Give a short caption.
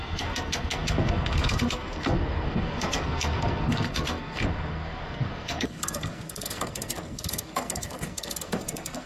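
Rapid metallic clicking and clanking from a dent-pulling tool hooked to a rod in a truck cab's dented door pillar, as the bent metal is worked out.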